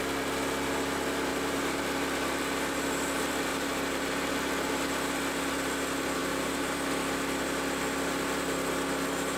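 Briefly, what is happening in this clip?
Portable band sawmill's gas engine running steadily.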